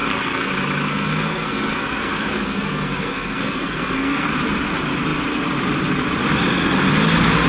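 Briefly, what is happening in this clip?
Diesel engines of fire-service trucks idling steadily.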